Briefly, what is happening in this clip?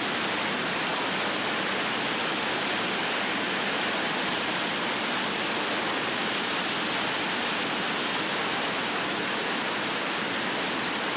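Steady rushing of a whitewater rapid: river water pouring and churning through a surfing hole, heard close to the water.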